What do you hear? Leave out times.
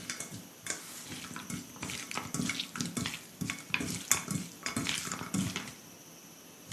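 A hand squeezing and turning wet raw chicken pieces in a stainless steel bowl. The squelching and clicking is irregular.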